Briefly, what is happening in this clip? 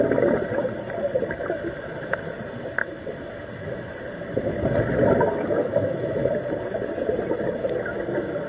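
Scuba diver breathing through a regulator underwater.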